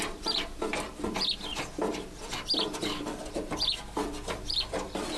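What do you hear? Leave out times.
Birds calling throughout.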